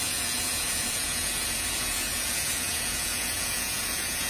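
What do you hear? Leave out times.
Laser marking machine running while it frosts a mirror: a steady whir with a high hiss, unbroken and even in level.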